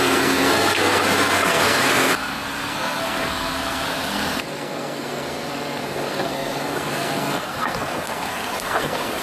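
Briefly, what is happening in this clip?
Jeep Wrangler driving slowly over a sandy dirt trail and dry grass, its engine running under load with the noise of the tyres on the ground.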